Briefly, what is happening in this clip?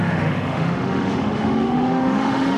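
Drift car engines revving up and down over and over as the throttle is worked through the slides, with tyres squealing on the tarmac.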